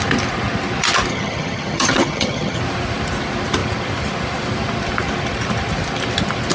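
Small taps and clicks from stamping supplies being handled: an ink pad dabbed onto a stamp and the stamp pressed down. Two sharper clacks come about one and two seconds in, and a few faint ticks follow.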